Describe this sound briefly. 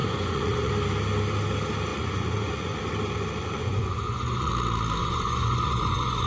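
Kubota M6040SU tractor's four-cylinder diesel engine running steadily while the tractor tills and pushes flooded, muddy paddy soil.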